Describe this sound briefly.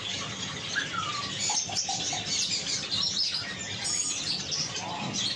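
Many caged pet birds chirping and chattering at once, with short rising whistles scattered through, over a steady low hum.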